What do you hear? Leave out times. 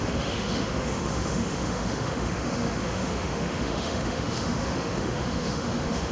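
Small birds chirping and calling over a steady outdoor background hum.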